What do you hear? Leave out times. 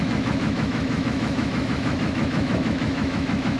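Small fishing boat's engine running steadily at low revs, a dense even throb.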